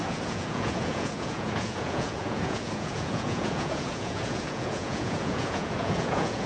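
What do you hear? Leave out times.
Recycling sorting-plant machinery running: conveyors and sorting equipment moving waste, a steady dense rattle with many small clicks and no let-up.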